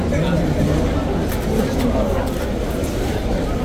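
Indistinct chatter of several people's voices over a steady low background rumble, with a few faint clicks between one and two seconds in.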